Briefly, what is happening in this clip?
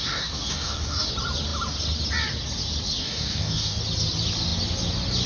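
Birds calling from roadside trees: scattered short calls and a few quick runs of notes, over a steady low hum of city traffic and a high hiss.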